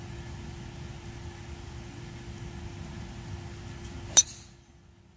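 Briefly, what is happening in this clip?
A golf driver striking a teed ball.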